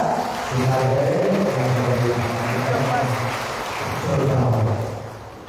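Indistinct talking: a man's voice close by over a general hubbub of voices. The hubbub dies down near the end.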